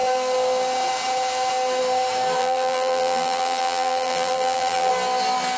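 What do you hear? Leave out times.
A homemade CNC router's spindle whines steadily while a 1/4-inch ball-nose bit makes a roughing cut in wood, with a rasping cutting noise underneath. The whine dips and shifts pitch briefly a couple of times.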